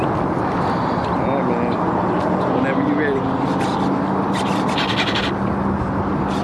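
The electric ducted fan of a Freewing F-18 RC jet runs on the ground with a steady rushing sound. A low steady hum joins in about halfway through.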